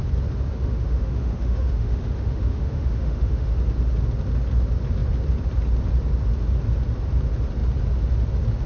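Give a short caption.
Steady low rumble of an Amtrak California Zephyr passenger train running at speed, heard from inside the car.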